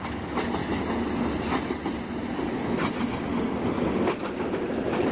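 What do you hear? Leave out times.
Freight train of hopper wagons rolling past, its wheels clicking rapidly over the rail joints.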